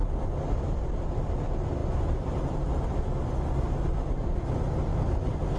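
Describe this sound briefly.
Inside a semi truck's cab at highway speed, a steady low diesel engine and road drone.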